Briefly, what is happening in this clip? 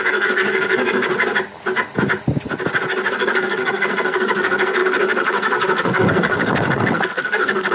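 A small electric power tool's motor running steadily with a constant whine. It dips briefly a few times and swells with extra noise at several points, as if the tool is loaded against the work.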